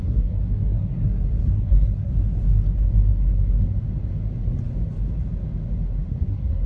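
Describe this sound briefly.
A car being driven on a snow-covered road, heard from inside the cabin: a steady low rumble of engine and tyres.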